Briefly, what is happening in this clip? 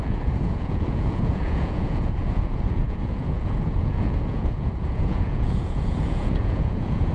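Wind buffeting a helmet-mounted camera's microphone on a road bike ridden in a group race: a loud, steady, low rumble.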